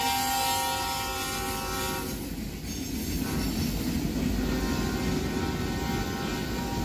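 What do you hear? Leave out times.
Union Pacific freight locomotive's air horn: a brief break.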